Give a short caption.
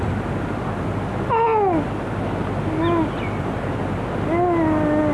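A young baby cooing and babbling.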